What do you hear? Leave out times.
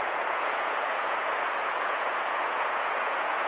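Steady, even rush of a rocky mountain river flowing over stones and shallow riffles.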